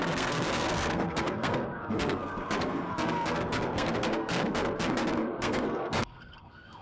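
A long, loud string of gunshots in quick succession, sharp cracks over a constant din, with a police siren wailing under it. It cuts off abruptly about six seconds in, leaving a quieter siren wail.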